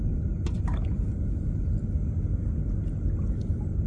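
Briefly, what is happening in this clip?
Water dripping and splashing off a wet gill net as it is worked over a small boat, with a few short clicks, over a steady low rumble.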